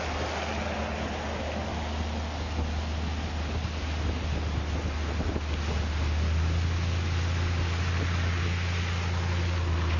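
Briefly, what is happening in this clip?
Pickup trucks driving one after another through floodwater across a road: tyres swishing and throwing up spray, engines running, with wind rumbling on the microphone.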